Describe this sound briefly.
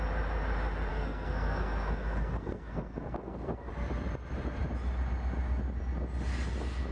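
EMD diesel locomotive engines running in a rail yard.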